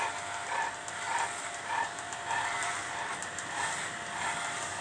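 Corded electric dog clippers running with a steady hum as they shave through a St. Bernard's coat. A soft pulse repeats a little under twice a second over the hum.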